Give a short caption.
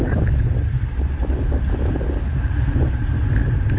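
Steady hum and whine of a Macau light-rail train heard from inside the car.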